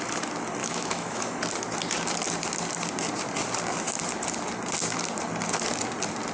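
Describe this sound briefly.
Scissors snipping along the edge of a plastic courier mailer bag, a run of small clicks and crinkles.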